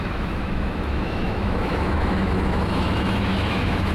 Sec., Jiaoxi Rd., Jiaoxi Township - At the roadside
At the roadside, in front of the Convenience Store, Very hot weather, Traffic Sound